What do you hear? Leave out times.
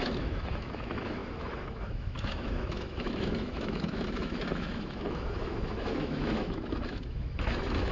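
Mountain bike descending a rough downhill trail at speed: rushing wind on the microphone and tyres on dirt, with the bike rattling and knocking constantly over roots and bumps. The noise drops for a moment a few times.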